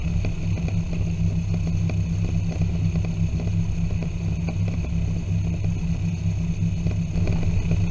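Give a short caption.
Piper PA-23 Apache's twin piston engines and propellers running at low taxi power, a steady low drone.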